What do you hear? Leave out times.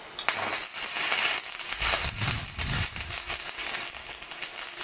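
Stick (shielded metal arc) welding on mild-steel rebar.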